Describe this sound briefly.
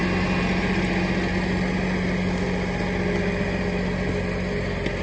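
Massey Ferguson 1835 compact tractor's diesel engine running steadily.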